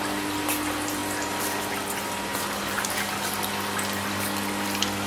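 Steady low machine hum with rushing water noise from the boiling and distillation vessels and pumps of an agarwood oil plant, with a few faint clicks.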